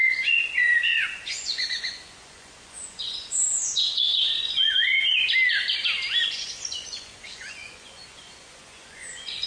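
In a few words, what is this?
bird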